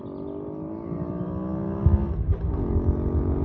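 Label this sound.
scooter engine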